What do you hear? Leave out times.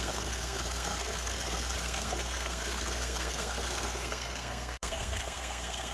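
Steady rush and gurgle of pond water, from the airlift circulator's outflow bubbling at the floating garden pad and a small rock waterfall, over a low steady hum.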